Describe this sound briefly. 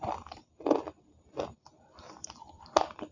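Close-up chewing: a woman crunching wetted pieces of clay.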